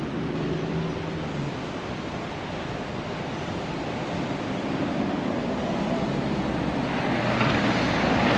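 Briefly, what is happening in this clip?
City street ambience.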